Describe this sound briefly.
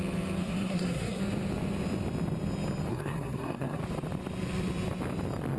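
Quadcopter's electric motors and propellers buzzing right by the onboard camera.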